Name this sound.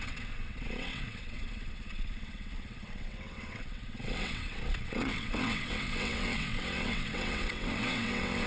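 motorcycle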